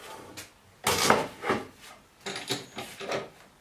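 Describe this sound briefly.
Hard parts of a sliding mitre saw being handled and moved, a series of clunks and rattles.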